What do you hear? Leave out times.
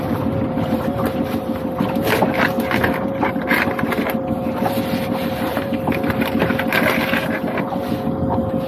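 Small fishing boat's outboard motor idling with a steady hum under water slapping the hull and some wind. A few sharp knocks from the lobster pot being handled.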